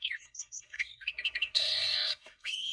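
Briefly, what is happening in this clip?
Jalak hybrid, a cross of Nias hill myna and Asian pied starling (jalak suren), singing a fast, varied run of whistles, rising and falling glides and harsh chattering notes, in phrases with short pauses between them.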